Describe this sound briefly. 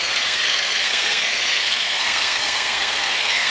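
Dyson Airwrap hair styler with a round brush attachment blowing air through hair, a steady airy rush with no change in pitch or level.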